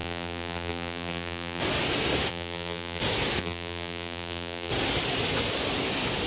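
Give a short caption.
A steady, even rushing hiss with no tone or rhythm, like running water or wind in trees, with faint footsteps on the leaf-strewn dirt trail.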